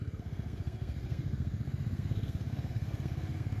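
Motorcycle engine running at low speed in slow traffic, with a rapid, even low pulse, heard from the rider's seat. A voice starts right at the end.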